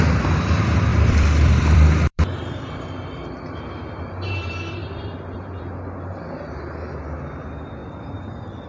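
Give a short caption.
Royal Enfield 650 parallel-twin engine running.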